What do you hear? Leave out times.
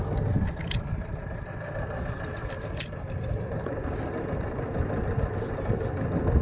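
Small boat's outboard motor running steadily at low speed.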